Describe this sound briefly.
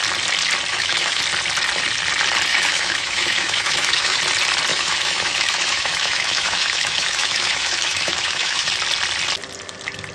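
Batter-coated prawns deep-frying in hot oil in a kadai on low flame.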